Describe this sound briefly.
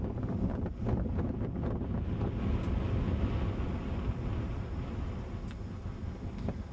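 Strong wind blowing across the microphone: a loud, low buffeting noise that rises and falls in gusts.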